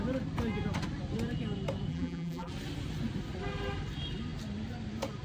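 Road traffic with vehicle horns tooting twice, over a hubbub of voices, and a few sharp knocks of a large knife striking fish on a wooden chopping block.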